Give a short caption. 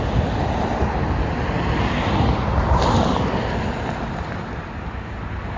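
Wind buffeting the microphone over the low, steady running of a distant excavator's engine.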